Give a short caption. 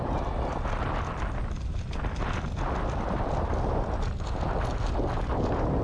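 Wind buffeting the microphone: a loud, steady low rumble with scattered crackles.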